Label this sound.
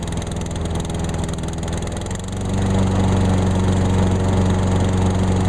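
lawn mower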